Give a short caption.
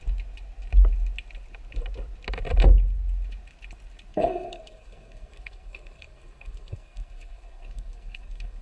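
Underwater ambience through an action camera's housing on a spearfishing dive: water rushing and a low rumble, scattered small clicks and crackles, and a few short moaning tones.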